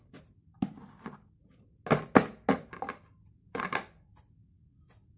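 A round metal cake pan and a plate knocking and clattering against each other as the pan is flipped upside down onto the plate to turn out a steamed cake. The sharp knocks come in a cluster about two seconds in, the loudest of them, with a few more around three and four seconds.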